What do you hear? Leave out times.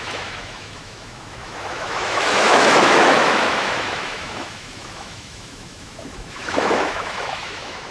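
Ocean surf.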